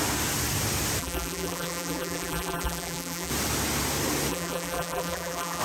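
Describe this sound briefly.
A car wash's high-pressure spray wand blasting water onto a car, a steady hiss of spray over a steady low hum.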